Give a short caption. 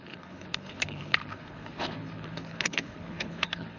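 Zipline trolley pulleys running down a steel cable: a loud hiss with a whine that rises in pitch as the rider gathers speed, levels off and dips slightly.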